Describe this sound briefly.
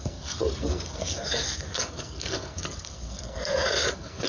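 Close-miked chewing of a mouthful of fresh leaf wrap and rice, with crisp crunching in quick, irregular clicks.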